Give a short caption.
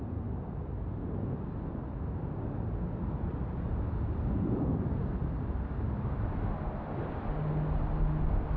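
Jet engines of a Boeing 757 climbing out after takeoff: a loud, steady rumble with crackle.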